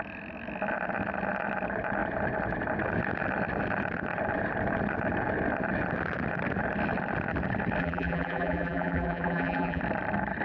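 Mountain bike rolling down a dirt and gravel trail, heard from a camera mounted on the bike: steady tyre noise with many small clicks and rattles from the rough ground. It dips briefly about half a second in, then carries on steadily.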